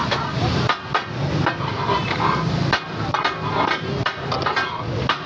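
Steel spatulas chopping and striking a hot iron tawa as fish katakat is cut and mixed, a quick, uneven metallic clatter of about three strikes a second.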